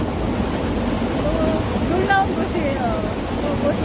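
Steady rush of a small mountain stream flowing over rocks, with people's voices over it and a short loud voiced burst about halfway through.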